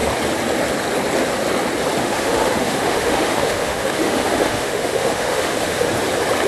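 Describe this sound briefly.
Water in a shallow irrigation ditch flowing fast over riffles: a steady, even babble.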